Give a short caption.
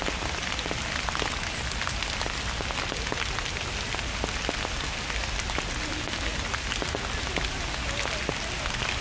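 Gentle rain falling steadily, with many separate drops ticking sharply on a nearby surface.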